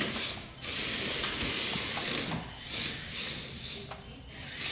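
Air Hogs Hyper Tracks remote-control tracked vehicle's electric drive motors whirring and its plastic treads clattering on a hard wood floor. The whirring comes in spurts that stop and start every second or two as the vehicle is driven.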